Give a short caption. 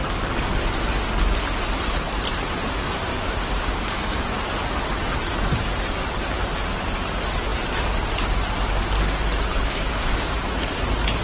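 Heavy rain falling on a car's windshield and body, heard from inside the moving car: a steady hiss dotted with sharp drop hits, over a steady low rumble.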